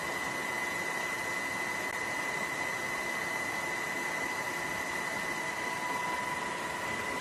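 Aircraft cabin noise: a steady rush with a constant high-pitched whine.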